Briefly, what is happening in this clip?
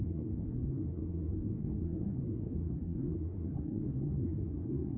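Steady low rumble of a Boeing 737-800's cabin in flight: its CFM56-7B engines and the airflow, even and unchanging throughout.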